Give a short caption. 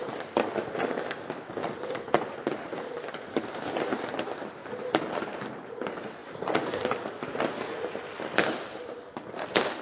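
Many fireworks going off, a steady crackle of overlapping bangs and pops.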